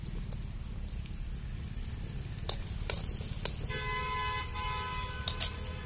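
Crushed ginger-garlic sizzling in hot oil in a kadhai over a wood fire, stirred with a metal spoon, with a few sharp clicks of the spoon against the pan. From about three and a half seconds in, a steady humming tone with several overtones sounds over it.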